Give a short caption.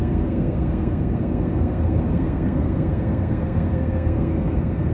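Airbus A320 cabin during takeoff and initial climb: its twin IAE V2500 turbofan engines at climb thrust, heard through the cabin wall as a loud, steady noise with several steady humming tones over it.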